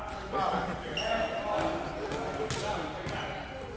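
A basketball bouncing a few times on a gym floor, the sharpest bounce a little before three seconds in, among voices of players and spectators calling out in the echoing gym.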